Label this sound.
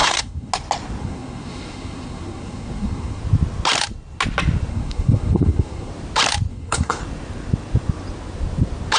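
airsoft rifle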